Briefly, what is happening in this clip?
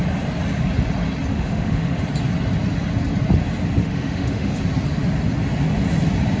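Empty flat wagons of a freight train rolling past on the rails: a steady rumble of wheels on track, with a few faint clicks.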